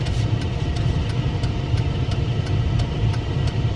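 A car running, heard from inside the cabin as a steady low rumble.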